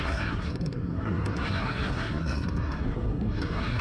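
Steady low rumble of wind and water around an open boat at sea, with patches of hiss coming and going and a few faint ticks.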